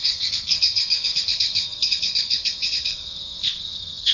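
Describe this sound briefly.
Outdoor insect drone, a steady high hum of crickets or cicadas.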